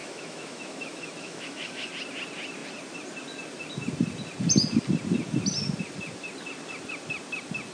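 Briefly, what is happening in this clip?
Steady rushing outdoor ambience picked up by a riverside wildlife camera's microphone, with a faint, fast, high-pitched trill running through it and a few sharp ticks.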